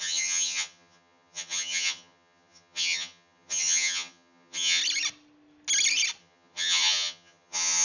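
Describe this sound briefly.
M3 spiral tap in a T-handle tap wrench, turned by hand, cutting threads into a motherboard tray.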